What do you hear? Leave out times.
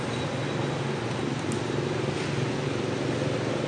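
A steady low rumble, as of a motor or vehicle engine running.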